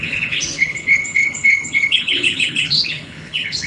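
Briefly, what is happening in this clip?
Small songbirds singing: rapid trills, repeated chirps and held whistled notes.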